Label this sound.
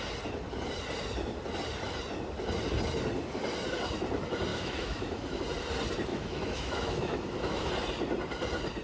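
train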